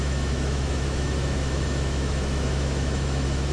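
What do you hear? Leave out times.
Steady, loud cabin drone of the NOAA WP-3D Orion's four Allison T56 turboprop engines and propellers, heard from the flight deck in flight.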